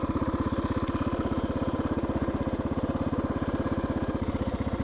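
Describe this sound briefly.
KTM 640 LC4 single-cylinder four-stroke dirt bike engine running on a steady throttle.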